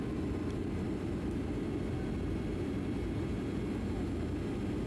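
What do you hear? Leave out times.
Steady cabin noise inside a Boeing 757-300 on approach: an even, loud rumble of engine and airflow heard from a window seat over the wing, with faint steady tones above it.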